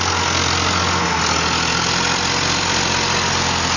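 Powertrac Euro 50 tractor's three-cylinder diesel engine running steadily.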